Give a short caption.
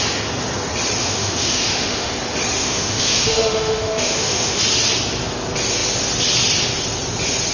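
Pneumatic bulk-bag filling station running.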